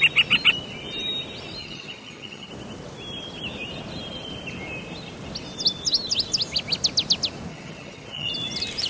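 Small birds chirping in short, quick-repeated series over a steady outdoor background hiss.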